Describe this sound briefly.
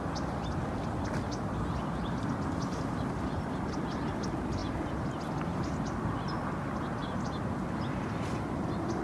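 Outdoor ambience: a steady low hum with frequent short, high chirps from small birds scattered throughout.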